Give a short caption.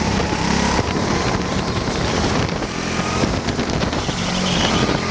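Onboard sound of an indoor racing kart at speed: its motor's pitch climbs steadily along the straights and drops back for the corners, several times over, with wind noise on the camera.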